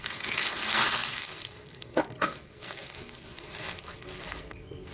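Chunks of old lime-and-sand plaster poured out of a metal pot onto a rubble pile, rattling and crumbling for about a second, followed by two sharp knocks a little over two seconds in and some lighter scraping and rustling.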